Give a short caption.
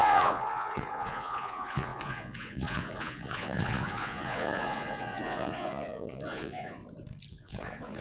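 A sabre fencer's loud shouts of triumph on scoring the bout-winning fifteenth touch.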